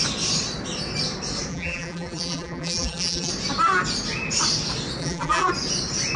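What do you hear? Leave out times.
Small birds chirping continuously in the background.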